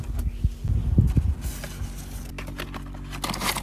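Handling noise: dull knocks and rustling in the first second and a half, then scattered sharp clicks and rustles as objects are picked up and the hand-held phone is moved, over a steady low hum.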